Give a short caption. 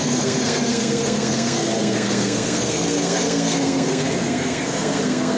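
Several winged sprint car V8 engines running on a dirt oval, their pitches wavering up and down as the cars circle the track.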